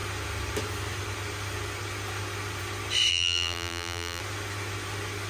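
A steady low hum, with a short bright clink-like sound about two and a half seconds in.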